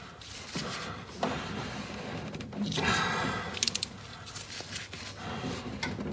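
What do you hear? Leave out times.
12 mm offset ratcheting wrench clicking as it turns a T60 Torx bit to tighten the oil filter adapter bolt on a Jeep XJ 4.0. A quick run of clicks comes first.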